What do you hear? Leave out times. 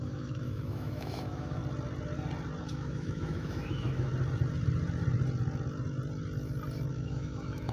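Aquarium air pump humming steadily, with air bubbling up through the water from its air line.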